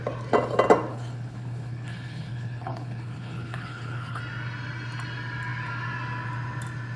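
Glass and metal clinks as a whiskey bottle with a metal pour spout is picked up and a spoon is set against a shot glass. Then comes a faint, steady trickle as the whiskey is poured slowly over the back of the spoon to float a layer on the shot.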